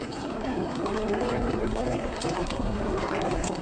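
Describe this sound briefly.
Sailboat deck gear working during anchoring under sail.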